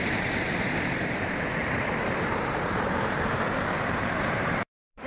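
Steady rushing of a small waterfall and mountain stream, a full, even roar of water. It cuts out abruptly for a fraction of a second near the end.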